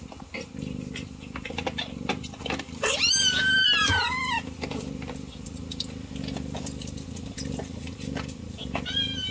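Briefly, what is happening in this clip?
Scottish Fold kittens mewing in short, high, rising-and-falling cries.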